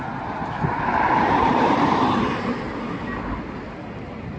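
A car passing by on the street: road noise swells about a second in, peaks, and fades away over the next two seconds.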